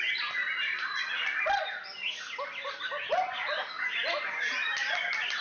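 Caged songbirds singing and chattering together in a dense, overlapping mix of whistled phrases and harsh calls, with a run of rapid clicking notes near the end.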